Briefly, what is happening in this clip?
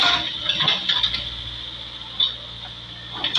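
Backhoe at work.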